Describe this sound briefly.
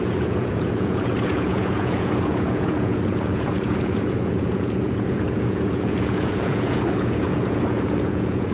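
Steady low engine hum of the helicopter destroyer JS Kaga under way, with a few unchanging tones over a rushing noise of wind and water.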